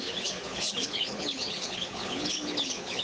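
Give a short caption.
A roomful of caged budgerigars chattering and chirping without a break.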